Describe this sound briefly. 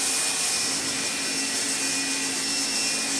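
Okuma MB-5000HII horizontal machining center running, its spindle turning a small cutter at the workpiece: a steady whine of several held tones over an even hiss.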